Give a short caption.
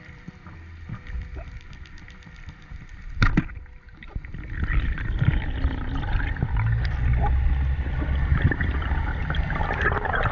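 Underwater spearfishing.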